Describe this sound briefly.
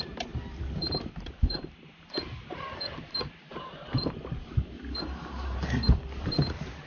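A small boat's electric trolling motor running, with knocks and clicks of rope and gear being handled on the boat. Short high beeps sound at uneven intervals throughout.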